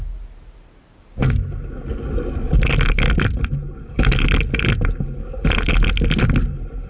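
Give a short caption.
Rowing shell under way, the oars clunking in their oarlocks and the blades splashing at each stroke over water rushing along the hull.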